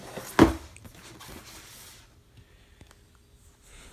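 Cardboard box being turned over and handled, with one sharp thump about half a second in, then rustling and scraping that fades after about two seconds, leaving a few faint clicks.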